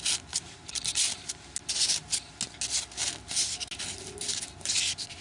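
Folded paper units of a 3D modular origami model rustling and crinkling in irregular short bursts as fingers bend and shape them.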